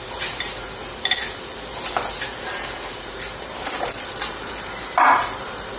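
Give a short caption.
Scattered clinks and scrapes of a metal spoon against a glass mixing bowl, with metal bangles knocking together, while a soft mince mixture is mixed by hand.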